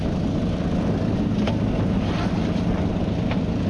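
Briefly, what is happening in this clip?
Small fishing boat's engine running steadily at an even speed, with a few faint knocks.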